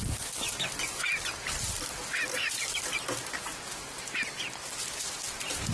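A flock of chickens making soft clucks and short chirping calls, scattered a few times a second.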